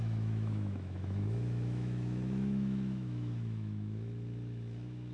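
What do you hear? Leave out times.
Jeep Wrangler JL engine with a straight-through exhaust, revving hard under load.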